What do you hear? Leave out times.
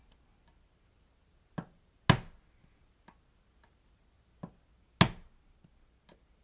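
Hammer striking a screwdriver's handle, driving the blade into the thin sheet-metal lid of a sealed surplus ammunition spam can to cut it open.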